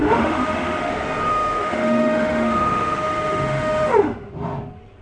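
Axis drives of a Haase ALS1208 CNC router moving the gantry in rapid traverse toward the tool-length sensor. A whine rises as the axes speed up, holds steady for about four seconds, then falls away as the move stops. A brief second, shorter move follows near the end.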